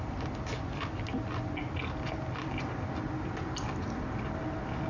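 A person chewing a mouthful of Wendy's crispy panko-breaded fish sandwich, with small, irregular crunches and mouth clicks.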